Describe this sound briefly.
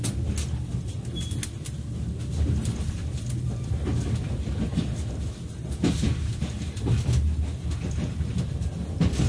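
Inside a 485-series electric express train car pulling away and gathering speed.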